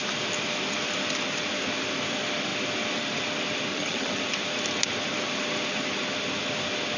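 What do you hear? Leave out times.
Campfire in a steel fire pit crackling.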